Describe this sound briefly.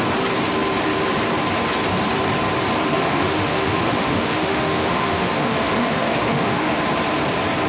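Steady running noise of factory processing machinery, with a constant hum of several steady tones.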